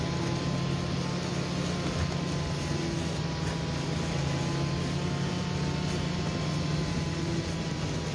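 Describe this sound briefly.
Snowmobile engine running at a steady cruising speed, a loud continuous drone whose pitch wavers slightly up and down.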